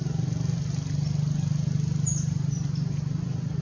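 Steady low outdoor rumble, with one short high chirp gliding down about two seconds in and a couple of fainter chirps after it.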